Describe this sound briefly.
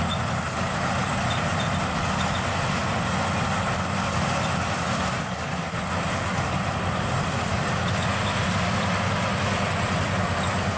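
Maxxi Bimo 102L rice combine harvester running steadily as it cuts and threshes standing rice.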